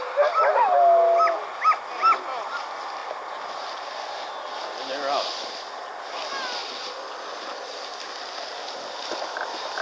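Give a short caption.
Steady rushing noise of a dogsled running over snow behind its team.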